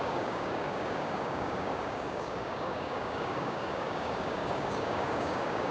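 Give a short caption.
A few short calls from common ravens over a steady rushing outdoor ambience, with some thin, high falling chirps scattered through it.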